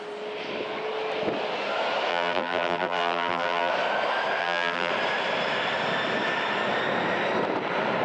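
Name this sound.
jet engine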